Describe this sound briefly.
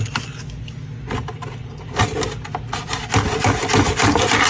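Irregular clicks, taps and rustles of a toy's plastic and cardboard packaging being handled while its twist ties are worked loose.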